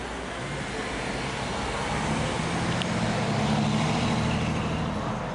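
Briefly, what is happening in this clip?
Road traffic noise.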